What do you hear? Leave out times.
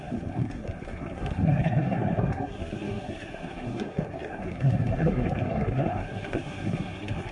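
Muffled underwater sound of a scuba diver's regulator breathing.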